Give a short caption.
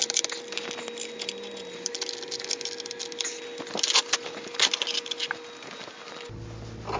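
Cast-iron Wilton 79A rapid-acting bench vise being worked by hand: irregular metallic clicking, clinking and rattling as the handle and screw are turned and the parts move.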